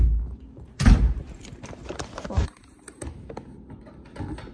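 A door clunking and thudding, the loudest thud about a second in, followed by a run of clicks and rattles.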